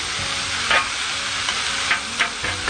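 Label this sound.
griddle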